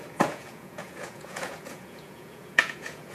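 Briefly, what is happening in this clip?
Parts of a Shooting Chrony chronograph being handled and fitted together during assembly: a few separate sharp clicks and knocks.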